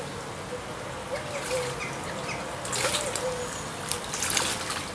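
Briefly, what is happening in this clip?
Shallow river water running steadily.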